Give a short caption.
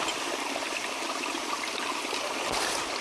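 Stream water running with a steady low trickle, with a few faint clicks.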